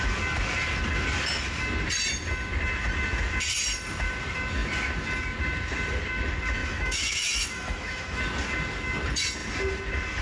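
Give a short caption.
Loaded freight hopper cars rolling past at a grade crossing.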